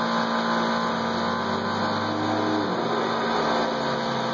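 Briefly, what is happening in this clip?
Powder-coating equipment running: a steady motor hum with air hiss.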